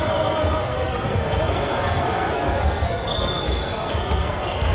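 Basketball being dribbled on a hardwood gym floor, a run of repeated low bounces.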